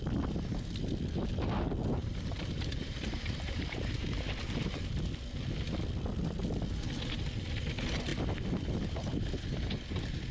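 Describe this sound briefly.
2014 Yeti 575 full-suspension mountain bike riding down a dirt trail: tyres rolling over dirt with frequent rattles and knocks from the bike over rough ground, under a continuous wind rumble on the action camera's microphone.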